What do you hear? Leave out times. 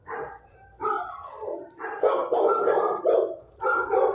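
Dogs barking in rapid bouts of several barks each, with short pauses between the bouts.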